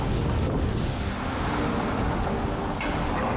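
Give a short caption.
City street traffic.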